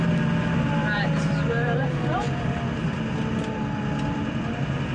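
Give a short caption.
Tractor engine running steadily, heard from inside the cab.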